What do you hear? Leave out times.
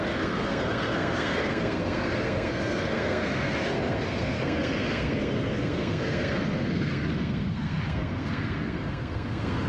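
Boeing 737-700 jet departing, its twin CFM56-7B turbofan engines running loud and steady.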